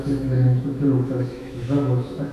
Sudeikiai, Lithuania, poetry readings heard inside the church
poets reading their poetry in the churchyard, I recorded it as heard inside the church